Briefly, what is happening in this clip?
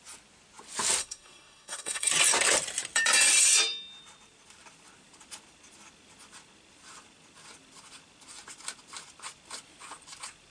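Plastic air filter cover on a small petrol engine being worked loose and pulled off by hand.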